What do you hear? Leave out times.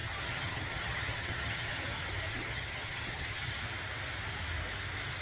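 Torrential rain pouring down on a flooded street: a continuous, even hiss of rainfall and running water, with a low rumble underneath.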